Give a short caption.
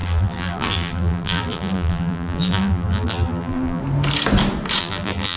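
Hand socket ratchet clicking as it undoes a handguard bolt at the handlebar end: a few scattered clicks.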